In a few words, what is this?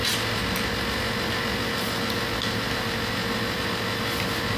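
paper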